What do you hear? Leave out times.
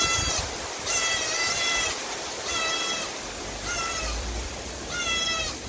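Juvenile channel-billed cuckoo screaming for food.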